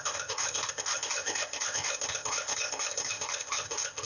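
A whisk beating curd in a glass bowl: quick, even strokes, several a second, with the wires scraping and clicking against the glass.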